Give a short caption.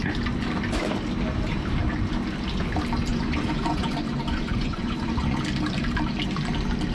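Hot-spring water trickling and dripping in a granite basin.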